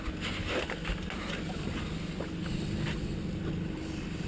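Boat motor running steadily at trolling speed, with light wind on the microphone. A little over a second in come two sharp knocks as the landing net with a walleye is brought aboard.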